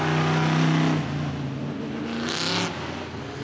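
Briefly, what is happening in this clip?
1995 Roush Ford Mustang GTS-1 Trans-Am race car's 750 hp V8 revving and running on and off the throttle, its pitch repeatedly rising and falling.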